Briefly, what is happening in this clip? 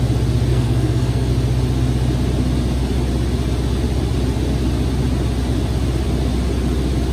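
Propeller airplane's engine running steadily in flight, heard from inside the cabin as a loud, even drone.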